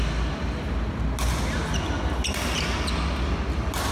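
Badminton rackets striking a shuttlecock in a doubles rally: three sharp cracks about a second to a second and a half apart, echoing in a large hall.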